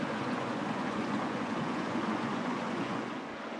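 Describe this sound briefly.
Small rocky stream rushing and splashing over stones in a shallow cascade, a steady rush of water.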